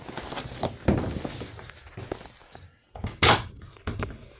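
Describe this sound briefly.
Handling noise on a phone's microphone: irregular rubbing and scraping with scattered sharp clicks and knocks.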